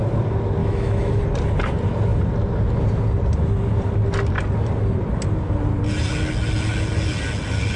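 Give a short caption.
Riding noise from a bike rolling along a paved path.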